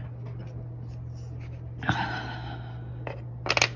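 Hands working a sheet of polymer clay and a plastic circle cutter on a marble work surface. There is a brief rustle about halfway through, then a quick run of sharp clicks and taps near the end, over a steady low hum.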